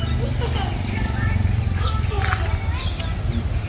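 Outdoor background of a steady low rumble, with faint distant voices and scattered short high chirps.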